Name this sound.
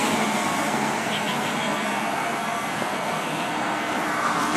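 bus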